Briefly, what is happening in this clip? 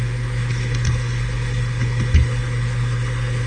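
Seagate Barracuda ES ST3250820NS 7200 rpm hard drive, just up to speed after spinning up, running with a strong steady hum and a thin high whine.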